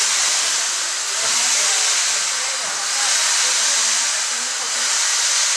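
A loud, steady rushing hiss like a blower or dryer, swelling and easing every couple of seconds, with people chatting faintly underneath.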